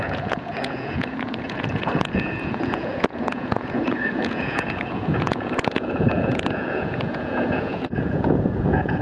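A live experimental noise performance: a dense, crackling wash of noise with steady high drones and many sharp clicks, with storm wind buffeting the microphone.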